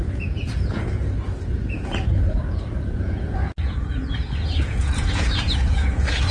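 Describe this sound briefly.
Many small birds chirping busily in short, quick calls, with a steady low rumble underneath.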